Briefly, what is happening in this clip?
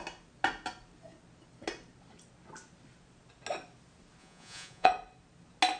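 About a dozen separate clinks and knocks, some ringing briefly, as a stainless steel pot is handled and plates are set down into large glass jars of pickles in syrup.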